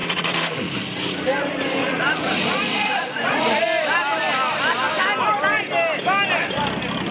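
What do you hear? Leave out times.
Portable fire pump engine running steadily.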